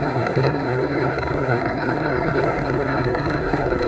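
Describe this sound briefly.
Wind rushing over the camera's microphone during a fast road-bike descent, mixed with the hum of the tyres on the asphalt.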